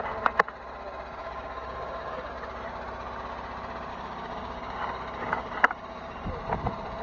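A truck engine running steadily as its rear-mounted hoist lifts a large stone block onto the truck bed. A few sharp knocks break in, and there is a low thump past the middle.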